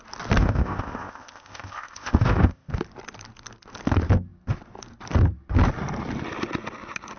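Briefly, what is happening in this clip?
Aluminium foil wrapped over a Blue Yeti microphone's grille, crinkled and rubbed by fingertips right on the mic.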